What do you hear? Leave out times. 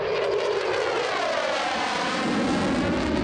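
Lockheed Martin F-35A Lightning II's single Pratt & Whitney F135 afterburning turbofan in a display flypast.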